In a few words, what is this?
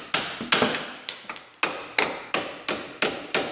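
hammer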